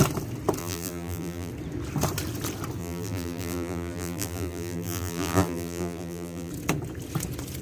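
Wet slaps and splashes in shallow mud and water, a handful of sharp ones scattered through, as fish flop and bare feet tread in the mud, over a steady low drone.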